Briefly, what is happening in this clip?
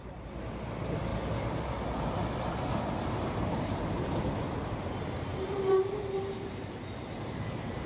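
Street traffic noise.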